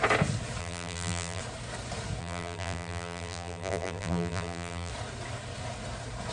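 Spatula stirring and scraping a thick, steaming lauki barfi mixture in a wok as it is cooked down dry, with a sharp clatter about a third of half a second in and a few lighter knocks about three and a half seconds in.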